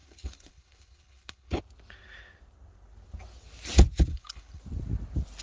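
Scattered knocks and rubbing from hands handling a boat's vinyl bow seat cushions, with one loud thump about three and a half seconds in and a cluster of softer knocks shortly after.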